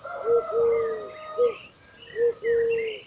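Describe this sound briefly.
Birds singing.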